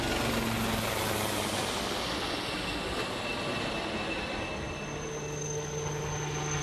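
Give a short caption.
Aircraft noise: a helicopter's rotor and turbine with steady low engine tones.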